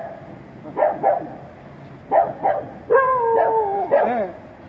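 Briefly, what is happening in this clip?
Dogs barking, a string of short sharp barks.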